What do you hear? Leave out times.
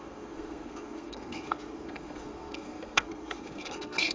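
Irregular light clicks and knocks from a vintage Hornby tinplate clockwork speedboat being handled, over a steady low background hum.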